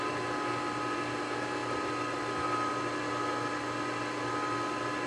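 Vertical milling machine running with its spindle turning but not cutting: a steady motor hum with a few fixed whining tones.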